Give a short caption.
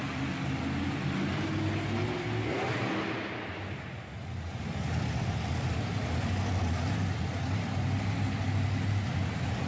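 Monster truck engines running in the arena, a deep steady rumble.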